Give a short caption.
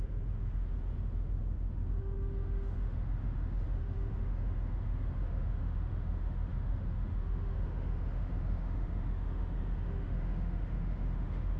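Steady low rumble of a nearby idling engine, with a faint hum that comes and goes.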